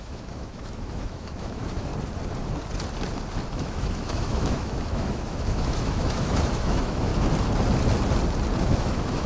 In an underground cement mine, wind is naturally blowing hardly in a chimney.
La Tronche, France, 28 March 2017